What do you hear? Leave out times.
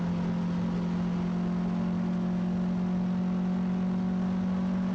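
Alfa Romeo GTV engine under hard throttle, heard from inside the cabin.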